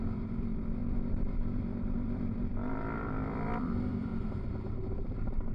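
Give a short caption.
Pit bike engine at race pace, its note climbing hard under throttle and falling away when the throttle is shut, over and over.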